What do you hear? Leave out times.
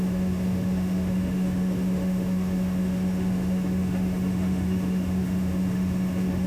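Steady drone of an Embraer ERJ-145's two rear-mounted Rolls-Royce AE 3007 turbofans near idle as the jet taxis, heard inside the cabin, with a strong steady low hum running through it.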